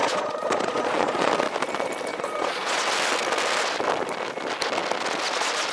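Sped-up on-board audio from a fishing boat: a dense crackling hiss with no low end, swelling and fading every second or so.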